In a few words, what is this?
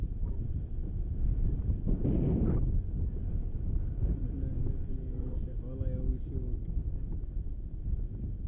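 wind noise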